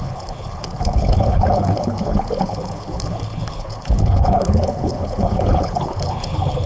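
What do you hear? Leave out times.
Scuba diver's exhaled regulator bubbles heard underwater through an action camera's housing.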